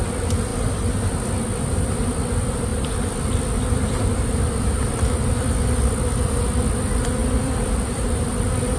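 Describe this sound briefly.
A large swarm of honey bees clustered on a tree branch, humming as a steady drone of many wings.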